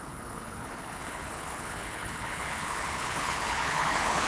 Govalle, Austin, TX, USA - Wedge to Road
Recorded onto a Marantz PMD661 with a pair of DPA 4060s under the blue moon.